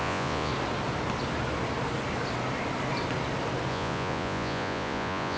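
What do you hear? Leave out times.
Steady outdoor traffic noise, with faint short bird chirps now and then.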